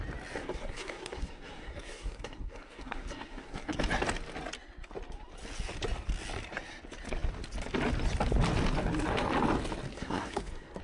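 Electric mountain bike rattling over a rocky trail: the rear hub's ratchet clicks, and the chain and frame clatter irregularly over a low rumble. It grows louder and rougher about seven and a half seconds in.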